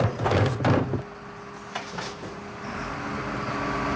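Garbage truck's rear loader at work: a run of knocks and clatter in the first second, then a steady mechanical hum from the truck that grows a little louder near the end.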